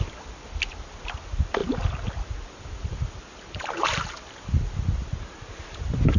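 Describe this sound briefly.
A hooked landlocked salmon splashing at the lake surface as it is played in close to the rocks, in irregular short splashes.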